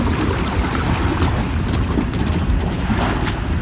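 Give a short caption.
Steady low rumble of a Toyota SUV reversing slowly down a grooved concrete boat ramp with a boat trailer in tow, with a few faint clicks.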